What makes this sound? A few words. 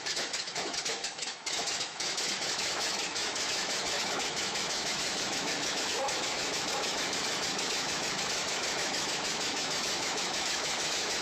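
aircraft engine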